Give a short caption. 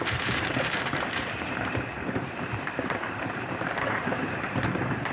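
Dense, unbroken crackle and banging of many New Year's Eve fireworks and firecrackers going off at once, with rockets bursting.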